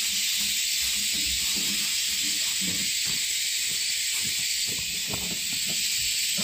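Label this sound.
hiss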